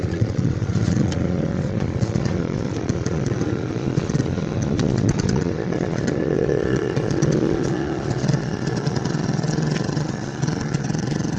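Small motorcycle engine of a sidecar tricycle running, growing fainter in the last few seconds as the tricycle pulls away.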